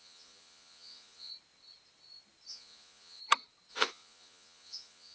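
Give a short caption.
A handful of sharp clicks, two of them in quick pairs, over a faint steady high-pitched tone.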